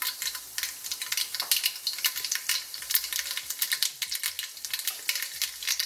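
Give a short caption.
Black mustard seeds frying in hot vegetable oil in a wok.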